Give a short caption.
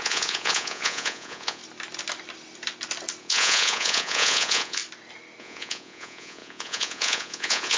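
Thin plastic zipper storage bags crinkling and crackling in irregular bursts as they are opened, handled and the roe sacs slid inside, with a few short pauses.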